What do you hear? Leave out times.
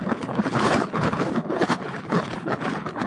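Strong gusty wind buffeting the camera's microphone.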